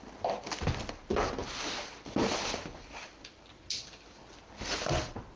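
Cardboard shipping boxes being handled on a table: moved off a stack and set down, giving a few scattered knocks and scrapes of cardboard, with a sharper scrape near the end as a box cutter goes to the packing tape.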